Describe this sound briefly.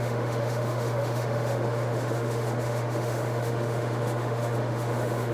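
Fingertips rubbing and massaging shampoo lather into wet hair and scalp, with soft squishing, over a steady low hum.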